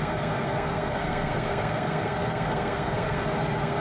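Steady whir of a running fan, with a low hum beneath it.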